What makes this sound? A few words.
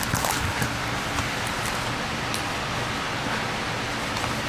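plastic sleeve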